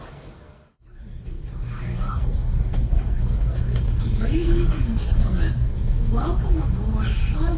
Taipei, Taiwan - Taipei Main Station
台北市 (Taipei City), 中華民國, 3 April, 16:57